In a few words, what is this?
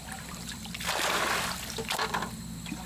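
water splashing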